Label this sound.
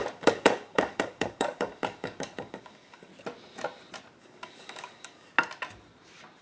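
mallet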